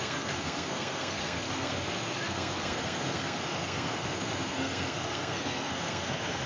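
Heavy rain pouring down steadily, a loud even rush with no break.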